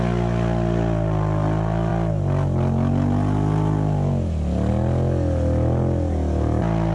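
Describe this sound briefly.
Polaris Sportsman 850 XP ATV's twin-cylinder engine revving hard as it plows through deep water.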